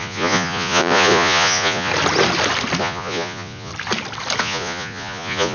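Water splashing and sloshing as tethered otters swim and thrash in shallow river water beside a boat, in a run of irregular short splashes.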